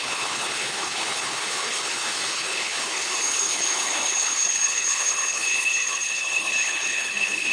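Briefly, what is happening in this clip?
Freight train cars rolling past on a curve: a steady hiss and rumble of wheels on rail, with high steady squealing tones over it, typical of wheel flanges grinding on curved track.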